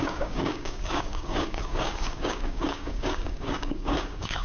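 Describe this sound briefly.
A person biting and chewing a slab of passion fruit ice: dense, continuous crunching and crackling, with a few louder bites now and then.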